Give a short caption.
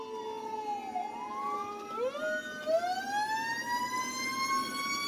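Fire truck siren wailing, heard from inside the cab over the engine and road rumble.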